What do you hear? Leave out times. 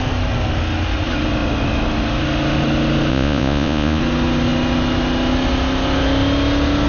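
Triumph Tiger 900 Rally Pro motorcycle's three-cylinder engine running under way.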